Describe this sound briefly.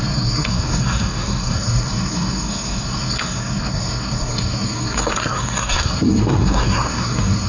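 Steady insect chorus, a high, even chirring. Over it come a few sharp clicks.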